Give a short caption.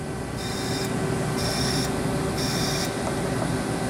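Ultrasonic sieve system driving a fine 325-mesh screen in pulse mode.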